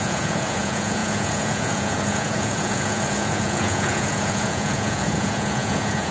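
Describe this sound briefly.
Isuzu concrete pump truck working during a concrete pour: its diesel engine runs under load driving the pump, a loud steady mechanical din.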